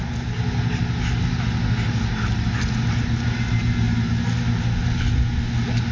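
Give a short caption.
A motor vehicle engine running steadily, a continuous low drone, with a few faint clicks over it.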